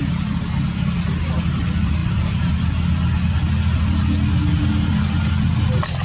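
A motor vehicle engine idling steadily, a low rumble that cuts off about six seconds in, followed by a few sharp clicks.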